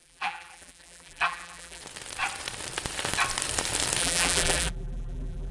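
Sound-design effects: a ringing, bell-like strike about once a second, each fainter than the last, under a crackling hiss that swells steadily. The hiss cuts off suddenly about four and a half seconds in, leaving a steady low hum.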